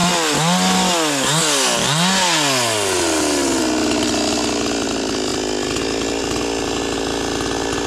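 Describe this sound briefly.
Hyundai Turbo 650 two-stroke chainsaw. It is revved in quick blips.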